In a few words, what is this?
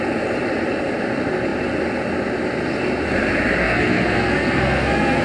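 truck engine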